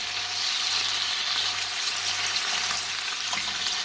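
Pork chops frying in a pan with white wine cooking down in the oil, a steady sizzle as the wine evaporates.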